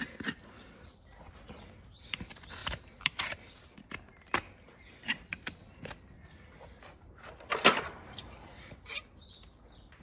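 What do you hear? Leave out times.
Hoof knife paring and scraping the hard, dry sole of a horse's hoof: irregular crisp cuts and scrapes.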